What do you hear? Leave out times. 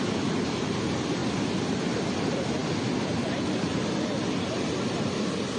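Water pouring from the opened sluice gates of a dam and rushing down the spillway: a loud, steady rush of white water.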